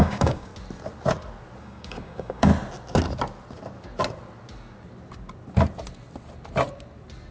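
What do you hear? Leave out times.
Irregular sharp clicks and knocks of a pick tool and an open-end wrench prying at the plastic headrest guide shafts and their retaining clips in a pickup's rear seat back. There are about ten hits.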